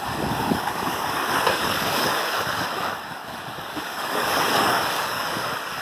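Small waves washing in on a sandy beach, swelling and fading, with wind gusting over the microphone.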